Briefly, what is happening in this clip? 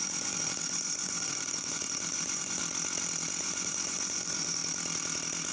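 Sachs-Dolmar 111 two-stroke chainsaw engine.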